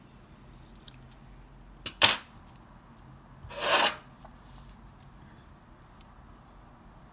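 Small scissors cutting ribbon: two sharp snips close together about two seconds in, then a short rubbing rustle about two seconds later, with a couple of faint ticks afterwards.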